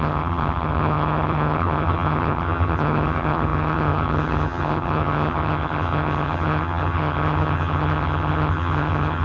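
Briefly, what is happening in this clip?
Briggs & Stratton LO206 single-cylinder four-stroke kart engine running at racing speed, its pitch rising and falling with the throttle through the laps, heard close up from the kart itself with the rush of air and tyre noise over it.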